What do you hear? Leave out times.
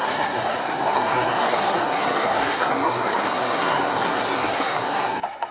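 AG600M amphibious aircraft's four turboprop engines running steadily on the runway, a steady roar with a high whine.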